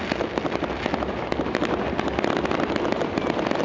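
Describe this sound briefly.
Aerial fireworks bursting in a dense, rapid run of bangs and crackles, with many shells and stars going off close together.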